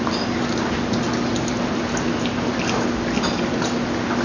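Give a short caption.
A small dog biting and chewing a walnut, cracking the shell: faint, irregular crunches and clicks.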